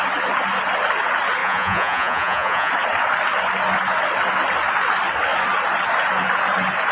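Shallow rocky stream flowing over boulders and small cascades, a steady, even rush of water.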